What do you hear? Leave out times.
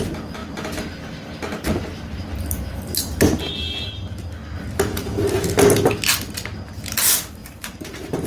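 Cardboard credit-card mailer being handled and opened by hand: irregular crinkling, rustling and sharp paper clicks, over a steady low hum.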